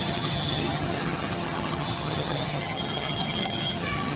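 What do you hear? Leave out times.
Busy street din of motor traffic.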